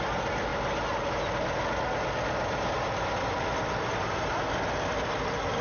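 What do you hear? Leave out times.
A large vehicle's engine running steadily close by, holding one even level throughout.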